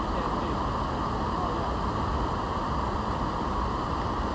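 River water rushing steadily, a continuous even roar of current.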